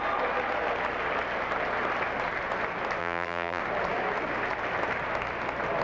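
A large crowd applauding steadily: a dense patter of many hands clapping at once.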